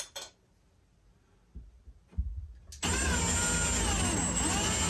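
A few light clicks, then about three seconds in a handheld power driver starts up and runs steadily under load, its whine dipping and rising as it drives a screw through the drywall into the wood behind it.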